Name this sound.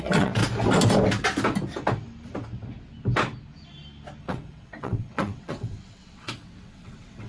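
handling noise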